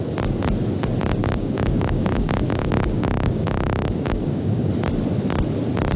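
Low-frequency pulsed sound played underwater through a loudspeaker: a deep hum broken by rapid, irregular pulses, several a second. It imitates the low sounds, around 40 Hz, that distressed fish give off, which draw sharks in.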